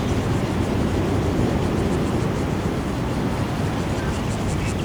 富山村, Beinan Township - Birds and waves
birds, Sound of the waves, The weather is very hot
Zoom H2n MS +XY